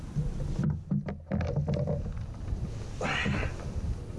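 A large speckled trout being landed by hand into a plastic kayak: a cluster of knocks and clatter on the hull about a second in, then a brief rush of noise a little after three seconds.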